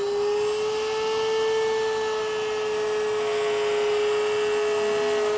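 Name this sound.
router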